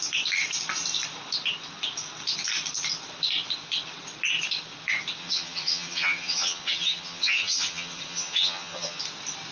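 Urad dal vadas (garelu) deep-frying in hot oil in a kadai, the oil crackling with irregular sharp pops as more vadas are slipped in one by one for their second fry.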